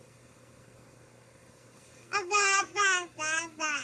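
A baby babbling: four short, high-pitched vocal sounds in quick succession, starting about halfway in.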